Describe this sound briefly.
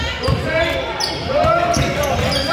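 A basketball game in a gym: a ball bouncing on the hardwood court, with many voices of players and spectators calling and talking throughout.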